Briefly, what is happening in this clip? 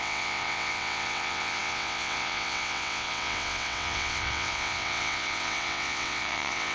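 Xiaomi portable electric air compressor running, fairly loud, as it pumps a fully deflated motorcycle tyre up from zero toward 28 PSI. Its motor and pump give a steady buzzing drone with a high whine on top.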